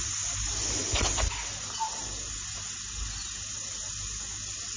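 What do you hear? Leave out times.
Outdoor bush ambience: a steady high hiss with a few faint, scattered bird chirps.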